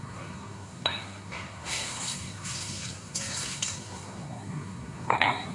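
Stone pestle knocking against a stone mortar, then liquid poured from the mortar and splashing onto raw cassava sticks in a plastic tub. A second, louder knock of pestle on mortar comes near the end.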